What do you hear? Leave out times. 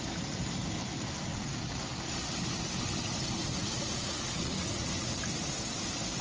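Ribs deep-frying in a pan of hot oil over a burner: a steady bubbling sizzle over a low, even roar.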